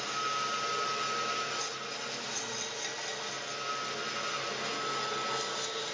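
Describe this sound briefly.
Band saw running and cutting through a wooden block, the blade's steady whir mixed with the rasp of wood being sawn.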